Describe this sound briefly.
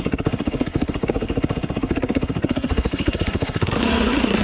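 Dirt bike engine running.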